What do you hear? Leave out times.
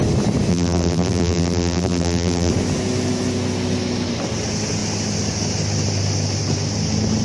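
Motorboat engine running steadily as the boat crosses open water.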